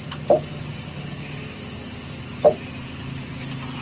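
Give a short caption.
Inverted water jug in a bucket chicken waterer glugging as air bubbles up into it and water runs out into the base.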